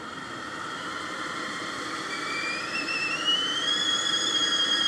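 Stovetop whistling kettle coming to the boil: from about two seconds in, a high whistle rises in pitch, then holds a steady note while growing louder.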